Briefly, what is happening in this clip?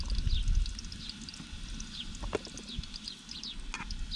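Vegetable slices frying in a pan of hot oil, a steady sizzle with fine crackling pops.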